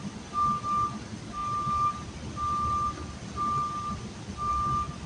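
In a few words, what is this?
backup alarm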